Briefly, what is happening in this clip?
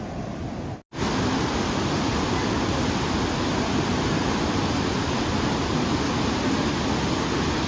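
Rushing white water of wide river rapids, a steady, loud hiss of water with no distinct tones.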